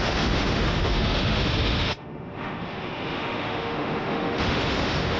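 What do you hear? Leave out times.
Ocean surf: a steady rush of breaking waves whose level jumps abruptly up and down a few times.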